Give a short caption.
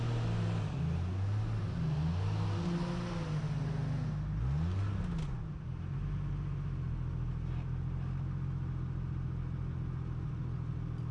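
An off-road 4x4's engine running steadily.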